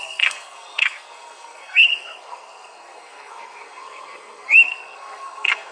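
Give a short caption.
Male stonechat calling: short rising whistles mixed with sharp ticking clicks.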